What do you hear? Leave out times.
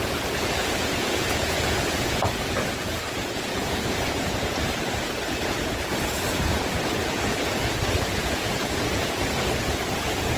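Steady rushing noise of strong storm wind through trees, with gusts buffeting the microphone.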